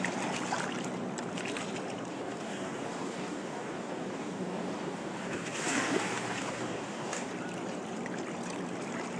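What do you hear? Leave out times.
Steady rush of the Niagara River's moving water along a rocky shore, with a few brief louder scuffs.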